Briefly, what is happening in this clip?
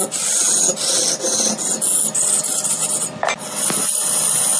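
A turning tool cutting and scraping red incense wood as it spins on a large wood lathe: a steady rasping hiss that breaks off briefly again and again.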